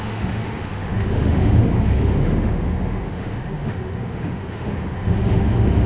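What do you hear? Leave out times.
Cabin sound of a Hyundai New Super Aerocity CNG city bus under way.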